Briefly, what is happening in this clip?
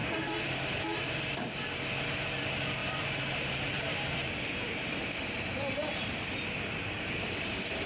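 Busy street noise: a crowd of voices talking over running vehicle engines, with a steady low engine hum and occasional vehicle horns.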